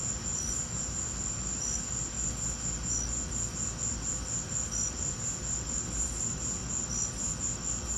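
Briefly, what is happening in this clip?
Crickets chirping at night: a continuous high trill.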